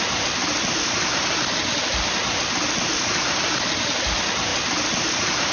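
Small waterfall pouring over rock into a pool: a steady, even rush of falling and splashing water.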